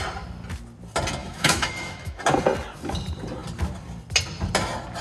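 A 3-inch stainless steel exhaust pipe clanking and knocking as it is forced and twisted into the pipe ahead of it. About half a dozen irregular metal knocks and clinks.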